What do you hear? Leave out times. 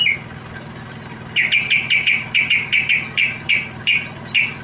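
Yellow-vented bulbuls chirping at a nest of chicks.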